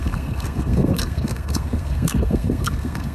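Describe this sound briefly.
Close-up eating of green papaya salad by hand: wet chewing and mouth clicks at irregular intervals.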